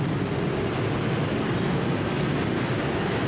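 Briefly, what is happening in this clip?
Steady road traffic noise, with indistinct voices in the background.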